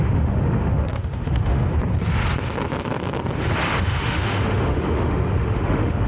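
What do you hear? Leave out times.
Aerial fireworks display: a dense run of shell bursts and cracks over a continuous deep rumble.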